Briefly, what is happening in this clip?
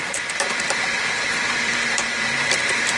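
Small metallic clicks and scrapes of a screwdriver working the mounting screws of an STK hybrid power amplifier module on its aluminium heatsink, and of the module being handled, over a steady faint hiss.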